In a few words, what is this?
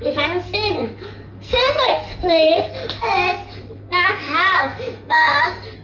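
child singing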